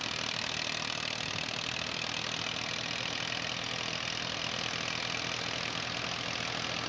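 Massey Ferguson 240's three-cylinder diesel engine running steadily under load, driving a wheat thresher whose whirring hiss runs mixed in with the engine.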